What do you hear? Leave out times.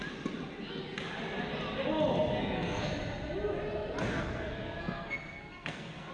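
Badminton rackets striking a shuttlecock in a doubles rally.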